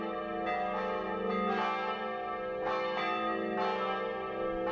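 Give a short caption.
Church bells swinging and ringing together, the full peal of both the Protestant and Catholic bells of a shared church.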